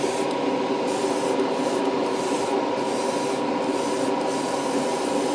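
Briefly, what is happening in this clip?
Airbrush hissing as it sprays paint onto a plastic model, broken by several brief pauses, over a steady machine hum.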